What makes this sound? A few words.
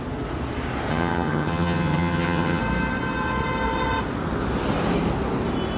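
car horn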